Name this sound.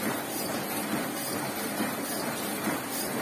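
printing press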